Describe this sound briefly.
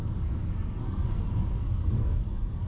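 Steady low rumble of a car on the move, engine and tyre noise heard from inside the cabin through a dashcam.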